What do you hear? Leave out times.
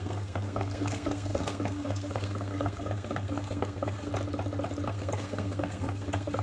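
Motor-driven meat grinder running with a loud steady hum while its auger crushes whole eggs and forces the wet mash through the plate.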